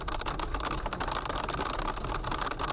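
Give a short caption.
Small, marble-sized hail and heavy rain pelting the car's roof and windscreen as a dense, steady patter of countless small hits, heard from inside the moving car over its road noise.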